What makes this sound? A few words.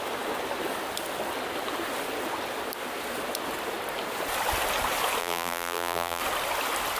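stream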